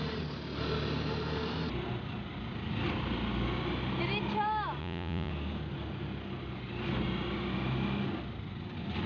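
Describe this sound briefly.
Motorcycle engine of a motorcycle-and-sidecar tricycle running while under way, its pitch stepping up and down with throttle and gear changes, heard from inside the sidecar.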